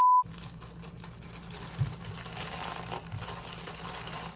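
A loud, steady high test-tone beep lasting about half a second, cut off abruptly, then a plastic cereal bag crinkling and rustling as it is handled, with a soft thump about two seconds in.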